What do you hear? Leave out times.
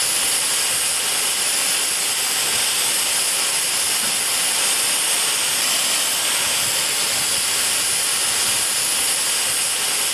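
Steam hissing steadily from a steam locomotive, an even high hiss that cuts in and cuts off suddenly.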